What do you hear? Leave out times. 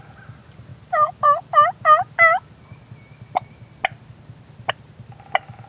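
Eastern wild turkey calling.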